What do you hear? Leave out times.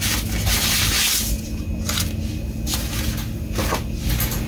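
Sheets of cardstock being handled and slid over a craft mat: scattered paper rustles and light clicks, over a faint steady low hum.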